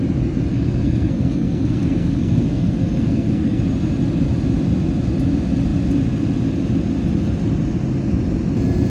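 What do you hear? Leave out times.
Jet airliner cabin noise at a window seat beside the underwing turbofan engine on final approach: a steady engine drone and airflow rumble with a low hum.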